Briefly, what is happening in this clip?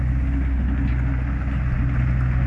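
Hyundai R80CR-9 tracked excavator's diesel engine running steadily while the boom, arm and bucket are worked hydraulically.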